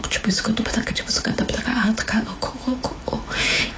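Light language: a person's voice giving fast, half-whispered nonsense syllables full of tongue clicks and short voiced sounds, with a drawn-out hiss near the end.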